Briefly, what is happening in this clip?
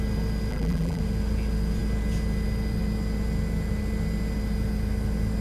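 Helicopter flying, heard from inside the cabin: a loud, steady low rotor and engine drone with a constant high whine over it.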